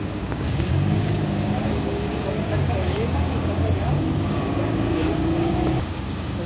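Indistinct voices of several people talking in the background, loudest in the middle and fading near the end, over a steady low rumble of an idling vehicle engine.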